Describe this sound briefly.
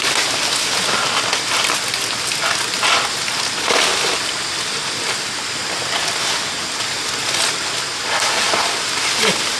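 Palm fronds rustling and swishing in short bursts as they are handled and laid over a bamboo roof frame, over a steady outdoor hiss.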